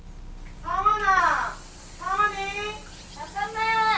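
A cat meowing three times, each call under a second long, the first rising and then falling in pitch.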